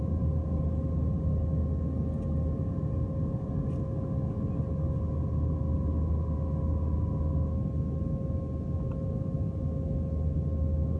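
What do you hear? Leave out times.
Cabin noise inside an Airbus A321 climbing after takeoff.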